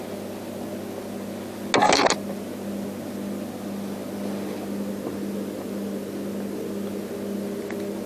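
Steady low mechanical hum, like a small motor running. About one and a half seconds in, three or four sharp knocks in quick succession clatter over it.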